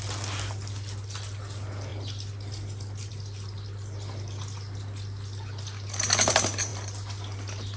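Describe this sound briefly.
Kangal dogs moving about on gravel and tiled paths: faint footfalls, scuffs and clicks over a steady low hum.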